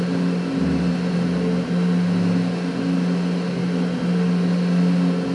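Enclosed desktop 3D printer running a print. Its stepper motors hum in steady tones that change pitch every second or so as the print head switches moves.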